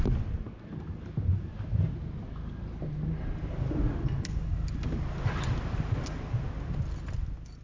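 Sounds aboard a small open boat: a low, steady rumble with a few sharp knocks and clicks while a climbing rope is handled, fading out at the end.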